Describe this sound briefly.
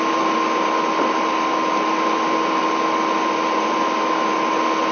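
Steady hiss of an open broadcast audio line between commentary calls, with a constant high whine and a lower steady hum running through it.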